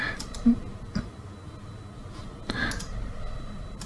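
A few faint computer mouse clicks over near silence.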